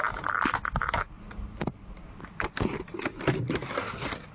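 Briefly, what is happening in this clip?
A Funko Pop box and its plastic packaging being handled and opened.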